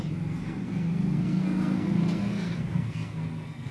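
A motor vehicle's engine running: a low drone that grows louder toward the middle and then fades.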